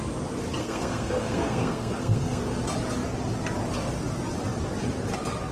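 Busy buffet restaurant: indistinct background chatter with dishes and cutlery clinking now and then, and a short knock about one and a half seconds in.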